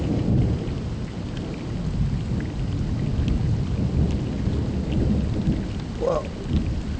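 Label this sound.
thunder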